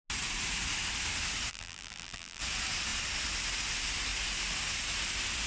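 Water of an artificial waterfall spilling over a rock ledge: a steady rushing hiss with low rumbling underneath. It cuts in abruptly about a third of half a second in.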